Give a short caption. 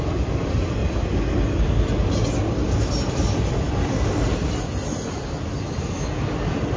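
Autorack freight cars rolling steadily past at a grade crossing: a continuous rumble and clatter of steel wheels on the rails, with brief high wheel squeals now and then.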